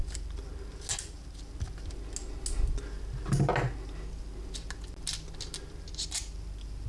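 A few sharp clicks and light metal taps spread over several seconds: pliers and fingers working the rotor nut of a spinning fishing reel loose and handling the small parts.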